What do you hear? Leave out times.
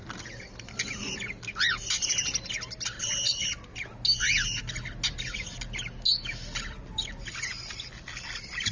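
Cockatiels chirping and calling in short whistled squawks.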